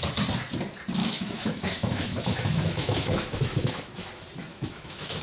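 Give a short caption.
Two puppies play-wrestling on a laminate floor: whimpering dog vocalisations, with many short clicks and knocks from claws scrabbling and bodies bumping into the wall and furniture.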